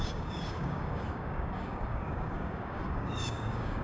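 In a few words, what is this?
bird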